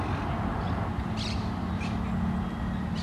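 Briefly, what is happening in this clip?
Birds giving about ten brief, separate calls, scattered irregularly, over a steady low rumble of city traffic.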